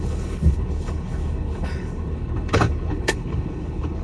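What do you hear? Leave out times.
Ram van's engine running, heard from inside the cab as a steady low rumble while it creeps across the lot to park.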